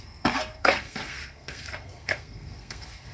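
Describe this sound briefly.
Metal spoon stirring an aluminium pot of okra soup, with scrapes and several sharp clinks against the pot.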